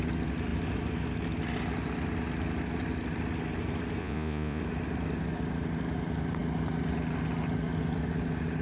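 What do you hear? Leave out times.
Steady, even drone of a ferry's engines, with a few faint knocks along the way.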